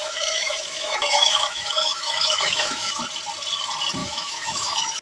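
Tap water running and splashing while shaving lather is rinsed off the face with wet hands. It cuts off suddenly near the end.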